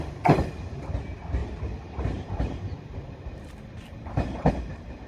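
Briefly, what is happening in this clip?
Shinano Railway 115 series electric train pulling away, running with a low rumble while its wheels clack over a rail joint.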